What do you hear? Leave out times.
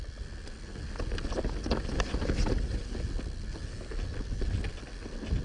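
Hope HB160 full-suspension mountain bike riding down a forest singletrack: a steady low rumble of wind on the camera microphone and tyres rolling over dirt and roots, with scattered sharp clicks and rattles from the bike over bumps.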